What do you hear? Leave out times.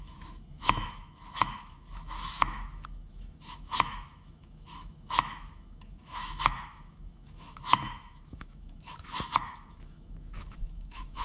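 Chef's knife cutting a raw potato on a wooden chopping board, each stroke ending in a knock of the blade on the board.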